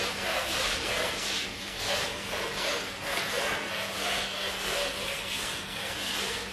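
Mop being scrubbed back and forth across a floor mat: rhythmic swishing strokes, about two a second, over a faint steady hum.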